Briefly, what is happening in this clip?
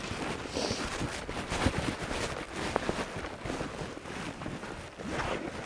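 Wind buffeting the microphone in a steady rumble, with scattered soft thuds of a horse's hooves as it canters on a lunge line over wet turf.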